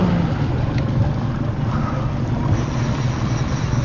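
Twin Yamaha 150 outboard motors running steadily at slow speed, throttled back while a fish is fought, with water rushing in the wake and wind on the microphone.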